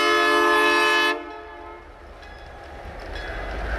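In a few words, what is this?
diesel locomotive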